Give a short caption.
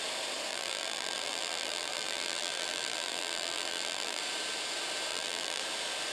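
Small bench belt sander running steadily, its abrasive belt grinding a speckled alder twig that is held against it to sand it round. The sound is an even, unbroken rush of sanding noise with a faint steady whine.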